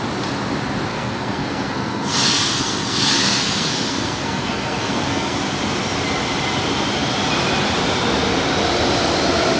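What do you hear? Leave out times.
São Paulo Metro electric trains running through the station: a steady rumble of wheels and motors, with a whine that rises in pitch as a train gets under way.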